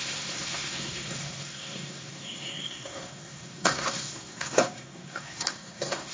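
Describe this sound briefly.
Goat head meat frying in oil in a metal pot, sizzling, while a steel ladle stirs and scrapes it with sharp knocks against the pot.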